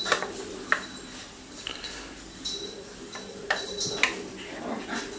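Spatula scraping and tapping against the inside of a mixing bowl as mascarpone cream is scraped out onto the dessert, giving scattered light clicks and knocks.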